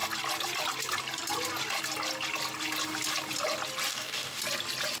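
A silicone-coated whisk stirring a thin milk and starch mixture in a stainless steel pot: liquid sloshing, with quick clicks and scrapes of the whisk against the pot. It stops abruptly just before the end.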